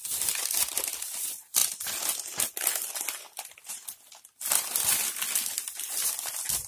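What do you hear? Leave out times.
Newspaper wrapping crinkling and rustling as hands pull it open, in several long bursts with brief pauses between.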